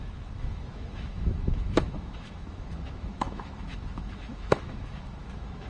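Sharp crack of a tennis racket striking the ball on a serve, about five seconds in, after two softer knocks of the ball being bounced on the clay court.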